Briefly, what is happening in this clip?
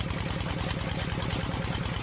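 Small motor driving a miniature model rice thresher through a rubber belt, running steadily with a fast, even pulse and a low hum.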